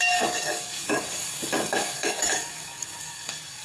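Slotted steel spoon scraping and clinking against an aluminium pot, stirring ginger-garlic paste and chopped green chillies frying in a little oil, with a faint sizzle underneath. The stirring stops about two and a half seconds in, leaving only the sizzle.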